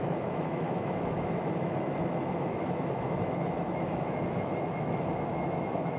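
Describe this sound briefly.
SEPTA Broad Street Subway train running through a tunnel, heard from inside the car: a loud, steady rumble of wheels on rail.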